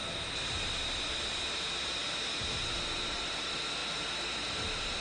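F-35B's Pratt & Whitney F135 turbofan running on the ground: a loud, steady rushing noise with a high whine held on one pitch.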